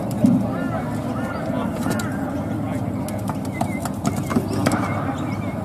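Birds calling: a run of short arched chirps, then quicker wavy calls near the end, over a faint murmur of distant voices and scattered light clicks.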